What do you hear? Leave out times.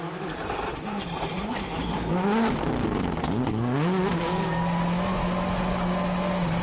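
Rally car engine heard from on board, revving up and down in quick gear changes.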